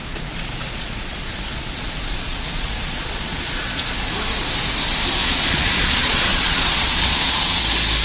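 A car driving up on a wet road, the hiss of its tyres on the wet asphalt growing louder from about halfway through and loudest near the end with a low rumble, over light rain.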